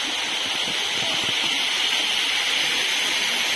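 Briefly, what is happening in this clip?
Steady, even hiss of water with no distinct splashes or drips standing out.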